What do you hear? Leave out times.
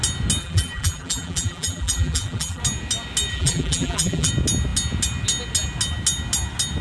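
KiwiRail DX-class diesel-electric locomotive's engine running as it creeps slowly across a level crossing, with the crossing's warning bells ringing rapidly throughout.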